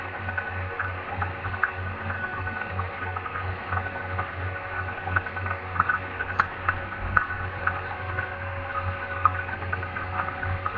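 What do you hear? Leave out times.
A steady low mechanical hum with a fast, even pulse in it, with a light crackle above it.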